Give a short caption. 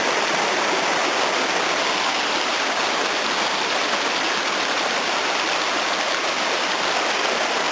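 Fast mountain stream rushing over boulders and small cascades: a steady, loud rush of water.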